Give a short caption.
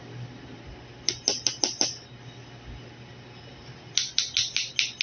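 Blue plastic toy tweezers from a toy doctor set, squeezed so the tips click together. There are a few sharp plastic clicks in two short groups.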